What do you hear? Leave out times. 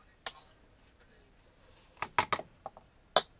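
A spoon scraping and clinking against a wok as cooked sambal ikan bilis is scooped out into a bowl.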